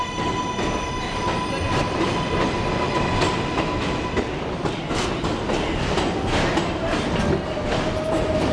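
New York City Subway R142A train rolling past along the platform as it pulls into the station, its wheels clicking over the rail joints under a steady rumble. A steady whine runs through it and drops to a lower pitch about two-thirds of the way through as the train slows.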